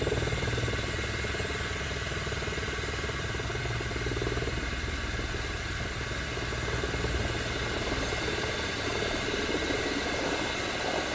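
Helicopter turbine and rotor running steadily, heard from inside the cabin, with the rapid beat of the rotor blades under it.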